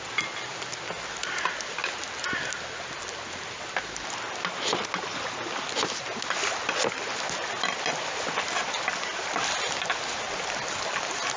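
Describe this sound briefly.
Knife chopping vegetables on a wooden cutting board.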